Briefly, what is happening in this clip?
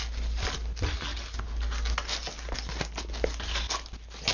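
Sheets of fruit-flavoured edible coloured paper crinkling and crackling in the hands as they are picked up, sorted and pulled apart, with many short irregular crackles.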